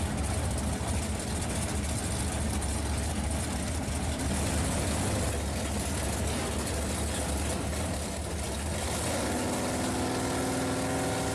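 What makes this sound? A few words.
car engine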